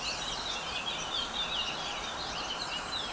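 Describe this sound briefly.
A dense chorus of birds chirping over a steady outdoor background hiss and rumble.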